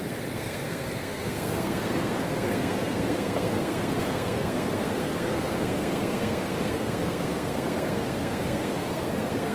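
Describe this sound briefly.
Rushing water of a whitewater river running over rocks: a steady roar with no break.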